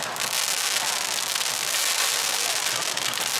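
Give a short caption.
A Roman candle barrage firework shooting a rapid stream of stars, heard as a dense continuous crackle and hiss of overlapping shots.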